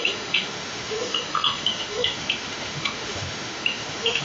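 Computer keyboard being typed on: an irregular run of quick, light key clicks as a username and password are entered.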